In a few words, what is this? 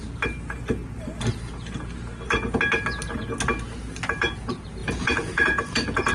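brake caliper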